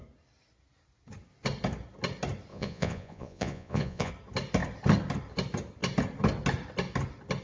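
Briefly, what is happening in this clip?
Shop press being worked as it presses the drive-side cover onto an ebike hub motor.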